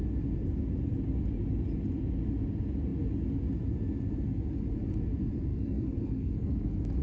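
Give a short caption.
Steady low rumble of an Airbus A320-214's CFM56 turbofan engines and airflow, heard inside the cabin beside the wing during the approach to landing.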